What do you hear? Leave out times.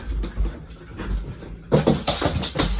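Alaskan Malamute puppy whimpering and making playful noises.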